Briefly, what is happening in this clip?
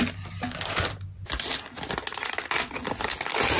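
Toy packaging being torn open by hand.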